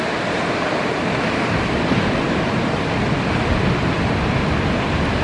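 Ocean surf breaking, a steady rushing noise, with wind buffeting the microphone.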